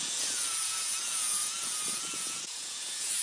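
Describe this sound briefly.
Wood lathe running with a turning tool cutting into the spinning wood: a high hiss of shavings over a whine that wavers in pitch as the load changes. The sound shifts abruptly a few times.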